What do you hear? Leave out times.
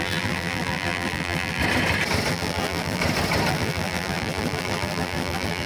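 Motor-driven sugarcane juice roller press running steadily, its motor making a fast, even pulse.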